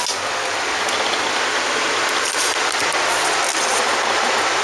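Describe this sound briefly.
Fresh pea pods being snapped and split open by hand.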